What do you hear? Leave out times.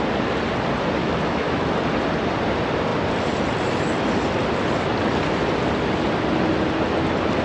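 River water rushing over a shallow, rocky stretch as a steady, even hiss.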